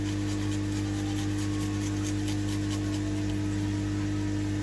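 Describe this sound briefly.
Steady low hum with several fixed tones, from a fan or other mains-powered appliance. Over it come scattered faint crackles and clicks in clusters: vegetables and garlic frying in oil in the pan.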